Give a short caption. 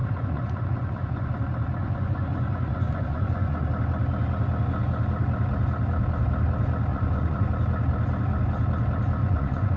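Scania R580's V8 diesel engine idling steadily, heard close up at the open front of the truck.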